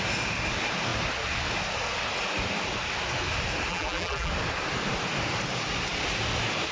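Heavy monsoon downpour: a steady hiss of rain on leaves and water, with an uneven low rumble of wind on the microphone.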